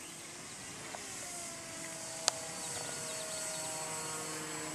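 Parkzone T-28 RC plane's electric motor and propeller giving a faint, steady hum with a few pitched tones, slowly growing louder as it flies. A single sharp click comes about two and a half seconds in.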